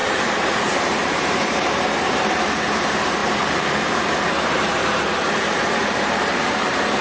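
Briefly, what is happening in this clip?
Steady cabin noise of a Tecnam Sierra light aircraft in cruise flight: its Rotax 912 flat-four engine and propeller running at constant power, mixed with a steady rush of airflow, heard inside the cockpit.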